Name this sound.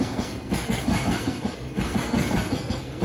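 freight train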